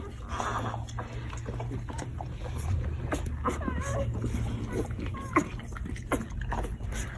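Newborn golden retriever puppies nursing: many small wet suckling clicks and smacks, with a short wavering puppy whine about four seconds in, over a low steady hum.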